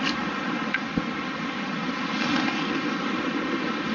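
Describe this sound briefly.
A brief burst of handling noise.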